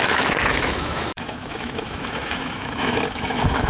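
Mountain bike rolling over a loose gravel track, tyres crunching on stones with a few sharp clicks. The sound cuts off abruptly about a second in and carries on more quietly, swelling again near the end.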